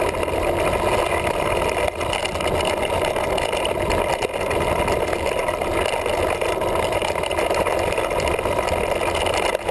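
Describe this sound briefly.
Steady, muffled rush of wind and trail rumble from a mountain bike rolling down a dirt trail, picked up by a GoPro camera clamped to the handlebar.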